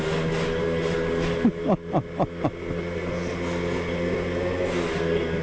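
Simson two-stroke moped engine running at a steady pitch inside a concrete parking garage, with a quick run of four or five short sounds falling sharply in pitch about one and a half seconds in.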